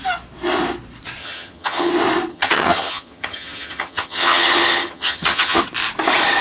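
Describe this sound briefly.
Rubbing, squeaks and knocks as a big latex balloon is handled and sat on.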